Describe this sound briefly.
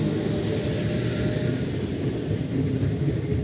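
ÖBB class 1144 electric locomotive pulling away, its traction-motor cooling blowers running with a steady whirring hum.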